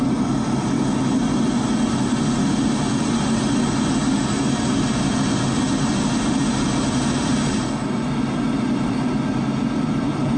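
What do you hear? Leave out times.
Steady engine and airflow roar of a chase aircraft heard from inside its cabin in cruise flight, strongest in its low hum, with no change in power.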